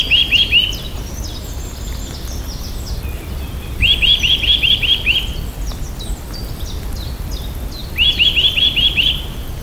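A songbird singing a phrase of about seven quick repeated notes, three times about four seconds apart. Fainter chirps from other birds come in between, over a low steady background rumble.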